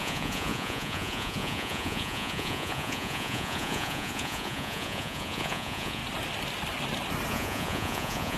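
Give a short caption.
Heavy hailstorm: a dense, steady downpour of hailstones striking the ground, parked cars and buildings, a constant hiss of many small impacts.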